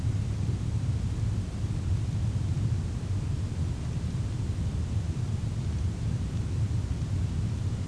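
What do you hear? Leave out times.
Steady low rumble of background room noise picked up by the recording microphone, with no distinct events.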